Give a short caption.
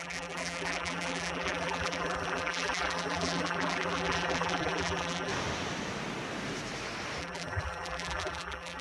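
Sea waves breaking and washing in.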